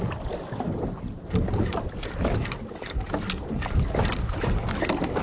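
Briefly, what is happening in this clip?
Wind buffeting the microphone over the sound of water around a small fishing boat at sea, an unsteady low rush.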